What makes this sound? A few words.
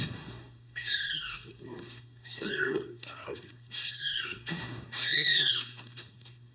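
kitten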